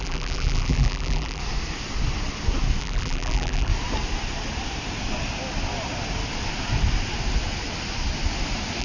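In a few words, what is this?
waterfall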